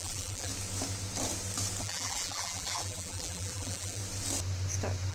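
A metal spoon stirs and scrapes potatoes, onions and spices being fried in oil in a steel kadai. Repeated scrapes against the pan sound over a steady sizzle, which cuts off near the end.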